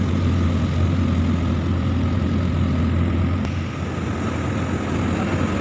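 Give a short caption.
Cabin noise of a small single-engine turboprop plane in cruise: a loud, steady drone of engine and propeller with a constant high whine above it, heard from inside the passenger cabin.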